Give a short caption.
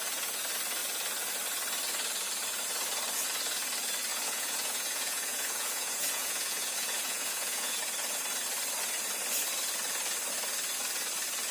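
Borewell drilling rig running while drilling: a loud, even machine noise with a strong hiss and no pauses.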